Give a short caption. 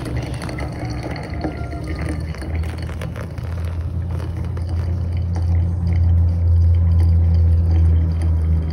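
Hot water poured from a pot onto ground coffee in a paper filter, splashing and trickling into the grounds, with drips as the pouring pauses.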